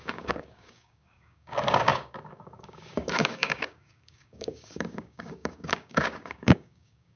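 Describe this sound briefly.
Handling noise: irregular clicks, taps and rustling as a phone is moved about close to the microphone and small plastic toy figures are handled.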